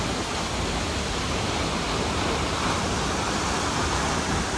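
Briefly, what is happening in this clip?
Vernal Fall, a large waterfall, pouring onto rocks close by: a loud, steady rush of falling water and spray.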